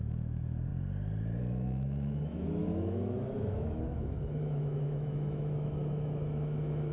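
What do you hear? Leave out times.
Triumph Speed Triple 1050's inline-three engine with an Arrow exhaust, heard from the rider's seat under way.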